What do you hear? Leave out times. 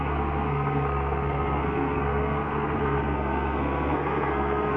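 New Holland T5060 tractor's diesel engine running steadily under load as it pulls a Lemken stubble cultivator.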